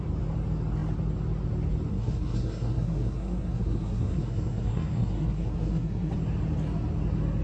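Steady low engine hum running without change, with a constant drone in its lower pitch.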